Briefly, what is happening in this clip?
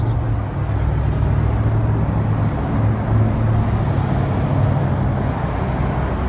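Road traffic on a street below.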